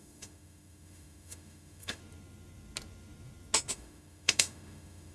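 Scattered sharp clicks of computer keyboard keys being tapped, about eight, irregularly spaced, with two quick pairs near the end.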